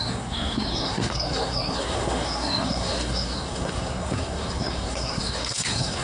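Footsteps walking on a gravel drive, with one sharp crunch near the end. A bird sings a short high note over and over, about two or three times a second.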